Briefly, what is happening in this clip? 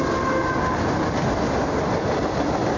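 CSX freight train passing close by.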